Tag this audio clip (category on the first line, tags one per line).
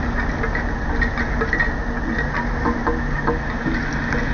Soundscapes > Nature
phenological-recording
nature
soundscape
field-recording
natural-soundscape
weather-data
Dendrophone
modified-soundscape
alice-holt-forest
data-to-sound
raspberry-pi
artistic-intervention
sound-installation